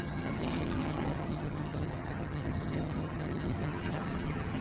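1944 PCC streetcar rolling past on its rails: a steady low rumble of its wheels and running gear, with a brief high wheel squeal at the start.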